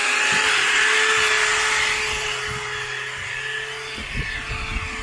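Angle grinder running steadily, grinding old paint off a cast-iron engine casting back to bare metal: a constant motor whine under a harsh rasp that grows fainter about halfway through.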